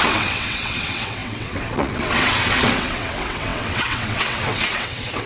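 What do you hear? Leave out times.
Factory machinery running, with scattered clatter.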